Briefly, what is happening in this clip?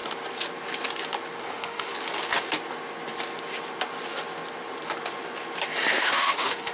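Cardboard box being opened by hand: flaps pulled up and pushed back, with scraping and crackling of cardboard and many short clicks and knocks.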